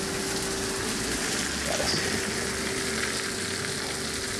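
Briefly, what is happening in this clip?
Steak sizzling steadily in a frying pan, over a faint steady hum.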